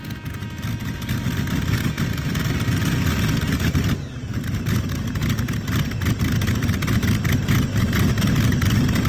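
Modified pulling tractor with several engines running hard at full throttle as it drags the weight sled down the track, growing louder. Its sound drops briefly about four seconds in, then builds again.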